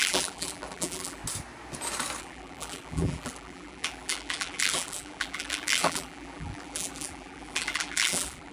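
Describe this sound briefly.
Philippine 5-peso coins fed one after another into an Allan universal coin acceptor, each rattling through the mechanism and dropping into a box below.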